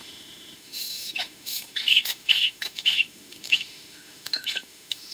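Short squeaks and squelches from a chainsaw's rubber purge bulb and fuel lines being worked by hand, several a second, with a brief thin whistle about three-quarters of the way through, just after the lines were swapped to the correct ports.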